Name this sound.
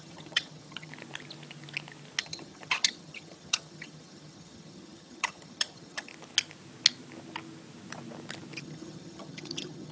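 parrotlet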